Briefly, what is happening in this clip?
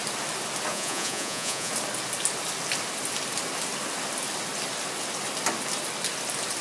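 Steady rain falling and splashing, an even hiss with scattered sharp drop ticks.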